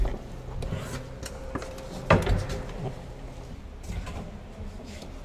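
A single dull thump about two and a half seconds in, over a low steady hum, as a person climbs into a car's driver seat and sets a foot down in the footwell.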